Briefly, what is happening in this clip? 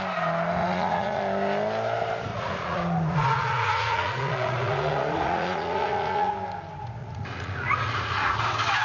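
Drift cars sliding through corners in tandem, engines revved up and down again and again with tyres squealing and screeching.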